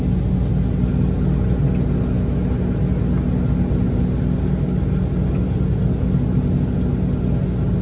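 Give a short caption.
Combine running steadily with its grain unloading auger engaged, a constant low drone of engine and auger heard from inside the cab while shelled corn is unloaded.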